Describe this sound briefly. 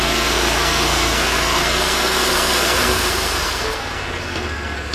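Wood-Mizer LT40 portable band sawmill running under load, its engine and band blade cutting through a pine log with a steady, dense noise.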